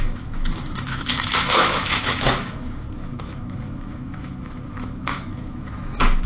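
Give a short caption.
Foil trading-card packs being handled and torn open: many short crinkles and rustles of the wrappers.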